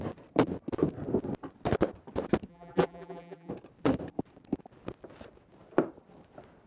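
Bostitch 16-gauge pneumatic crown stapler firing 2-inch staples into the pine boards of a beehive super: a rapid, irregular run of sharp shots that thins out after a loud one about five and a half seconds in. These are touch-up staples to finish the box joints.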